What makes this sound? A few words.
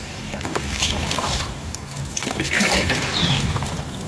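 kayak paddle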